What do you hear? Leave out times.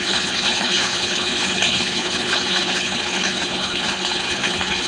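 Pork slices sizzling on a hot non-stick grill pan: a steady hiss with scattered small pops of spitting fat, over a low steady hum.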